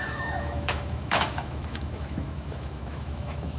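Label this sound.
air blow gun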